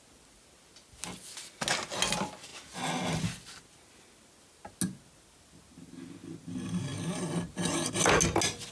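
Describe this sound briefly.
A brass 9 mm shell case being rubbed back and forth on an abrasive stone block, in several scraping bursts, to grind it shorter.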